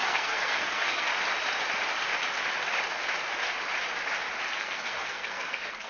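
A congregation clapping, a dense even applause that slowly dies down.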